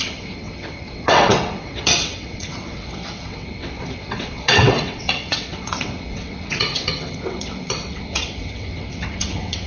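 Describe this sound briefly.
Metal spoons clinking and scraping against ceramic plates as people eat, in irregular clinks.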